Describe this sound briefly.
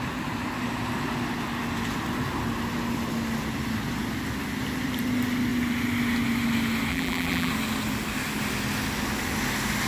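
Steady road traffic noise: passing cars and buses on a wet street.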